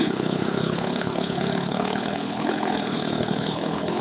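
Small motorboat engine running under way, a steady pulsing drone whose pitch dips and rises slightly in the middle.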